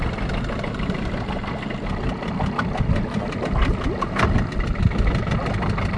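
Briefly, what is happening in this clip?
Uneven low rumble aboard a small fishing boat at sea.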